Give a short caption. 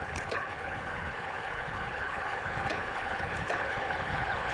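Road bike descending at speed: rushing wind and tyre hum on the bike-mounted camera, building steadily as speed rises.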